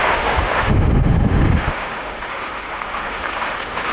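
Wind rushing over the camera microphone while skiing downhill, with a heavier low buffeting gust about a second in.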